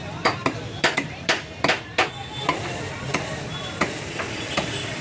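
Broad-bladed knife chopping a snakehead fish into steaks on a wooden log block. A quick run of sharp chops comes in the first two seconds or so, then lighter, more spaced knocks.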